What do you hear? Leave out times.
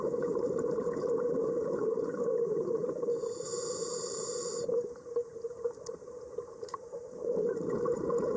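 Slow scuba breathing through an open-circuit regulator.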